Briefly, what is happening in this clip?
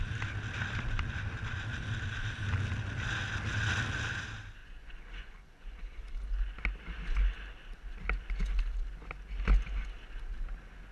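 Helmet-camera audio of a mountain bike riding down a rough gravel and dirt trail: wind rushing over the microphone, tyres rumbling on the ground, and the bike's chain and frame rattling and knocking over bumps.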